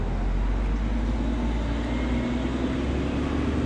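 Idling vehicle engine: a steady low rumble, joined about a second in by a steady hum.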